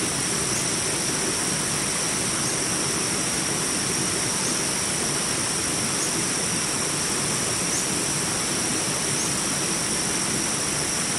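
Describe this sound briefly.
Steady high-pitched chorus of insects.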